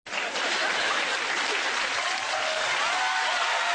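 Theatre audience applauding, a dense steady clatter of many hands that starts abruptly just after the beginning.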